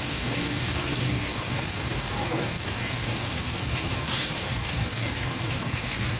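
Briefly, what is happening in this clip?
A steady rushing hiss, like running water, with a low hum underneath and a few faint clicks.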